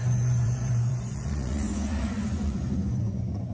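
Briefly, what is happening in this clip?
Car engine running loudly with a low exhaust note.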